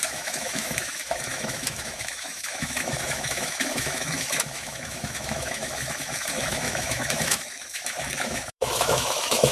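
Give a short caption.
Water running and splashing steadily, broken by three brief dropouts.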